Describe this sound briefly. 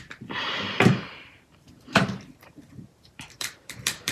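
Irregular small clicks and taps.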